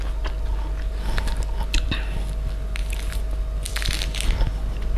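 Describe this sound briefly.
Close eating sounds of pomelo: chewing the juicy pulp and peeling the papery membrane off a pomelo segment by hand.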